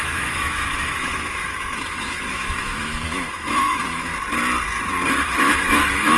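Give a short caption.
Two-stroke dirt bike engine heard from on the bike, revving up and down repeatedly as it is ridden along a dirt trail, with louder bursts of throttle.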